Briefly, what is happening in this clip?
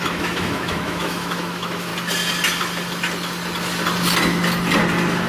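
Mechanical power punch press running with a steady hum, with irregular sharp metal clacks as the steel racking upright is punched and shifted through the die.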